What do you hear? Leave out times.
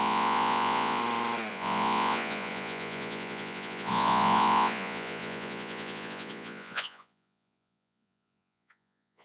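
Small weed eater (string trimmer) engine, off its trimmer, running and being revved up and down by hand.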